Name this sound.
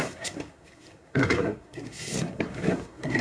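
plastic chair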